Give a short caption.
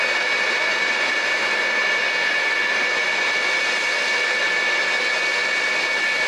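The twin General Electric J79 turbojets of a parked F-4EJ Phantom II idling: a steady jet whine with two high, constant tones over a rushing noise, unchanged throughout.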